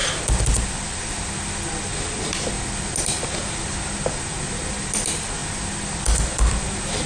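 Sparse clicks of a computer mouse and keyboard, some in quick pairs, on a quiet background; the loudest come about six seconds in.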